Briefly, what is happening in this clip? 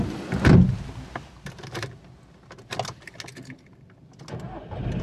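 Clicks and handling knocks.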